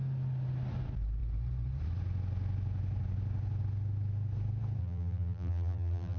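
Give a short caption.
A 1971 Plymouth Road Runner's V8 engine runs as the car is driven.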